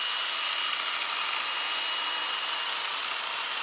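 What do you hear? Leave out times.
Corded electric chainsaw running steadily while its bar carves into the dry deadwood of a bonsai trunk.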